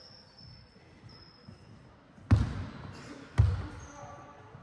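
Basketball bouncing on the court floor: two loud bounces about a second apart, each with a short echoing tail.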